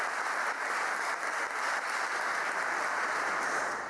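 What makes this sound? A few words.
applause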